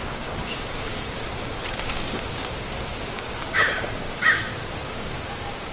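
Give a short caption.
Wild birds calling.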